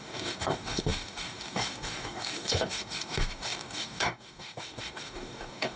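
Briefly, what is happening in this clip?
Hands squeezing and rubbing crumbly bath bomb mixture in white bowls, working food colouring in: a soft grainy rustle broken by irregular clicks and knocks of fingers against the bowl sides.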